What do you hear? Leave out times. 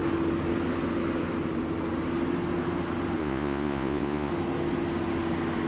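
Maxxi Bimo rice combine harvester running as it harvests: its engine and threshing machinery keep up a loud, steady drone with a sustained mid-pitched whine.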